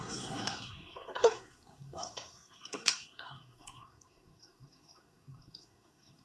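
A few sharp clicks and light knocks of hard parts being handled, the two loudest about one and two and a half seconds in, then scattered faint ticks.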